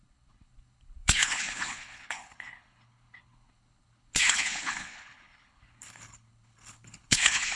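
Three rifle shots about three seconds apart, each a sharp crack that trails off over about a second.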